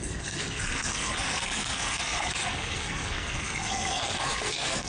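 Water poured into a baptismal font, a faint trickle and splash lasting about five seconds.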